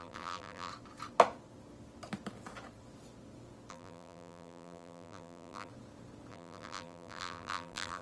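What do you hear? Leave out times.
Plastic parts of a universal dashboard mount being handled and turned: scraping and rustling.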